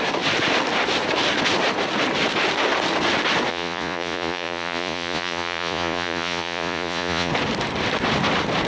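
Bicycle riding through fresh snow, heard on an action camera's microphone: a steady wind rush with many short, irregular crackles from the tyres and bike.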